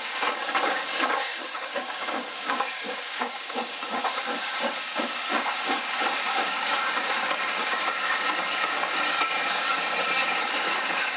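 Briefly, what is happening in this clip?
Southern Railway King Arthur class 4-6-0 steam locomotive 30777 Sir Lamiel pulling away with a train.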